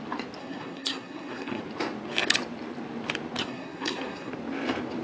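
A person chewing a mouthful of food, heard as faint, irregular crunchy clicks, the loudest about two seconds in.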